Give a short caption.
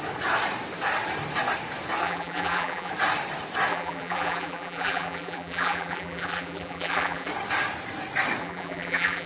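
A Holstein cow being milked by hand into a plastic bucket.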